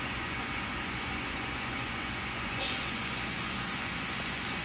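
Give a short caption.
Steady hiss over a low, even hum inside a vehicle cabin.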